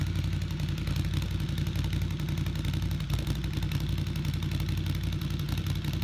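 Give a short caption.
Ducati Scrambler's air-cooled L-twin engine idling steadily through a re-tuned Termignoni SO-02 titanium slip-on exhaust.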